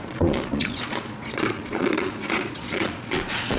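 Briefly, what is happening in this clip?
A person chewing close to the microphone.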